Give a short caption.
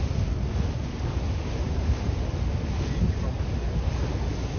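Wind buffeting the microphone on a moving boat: a steady low rumble with irregular gusts.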